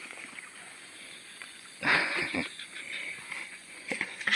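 A PVC-pipe eel trap being pulled out of a shallow ditch: a short splash and pour of water about two seconds in, then a few smaller splashes or knocks near the end.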